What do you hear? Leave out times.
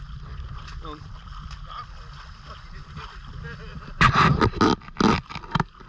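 Wind rumbling on a handheld camera's microphone while wading in a river, with water moving around the legs.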